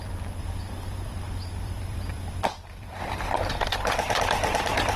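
A single sharp airsoft shot about two and a half seconds in, then a half-second later a rapid stream of clicks starts and keeps going: an airsoft gun firing full-auto.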